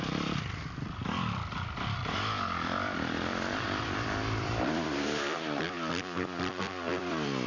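Motocross bike engine revving hard on the run-up to a ramp. In the last three seconds its pitch falls steadily as the bike takes off and flies through the air.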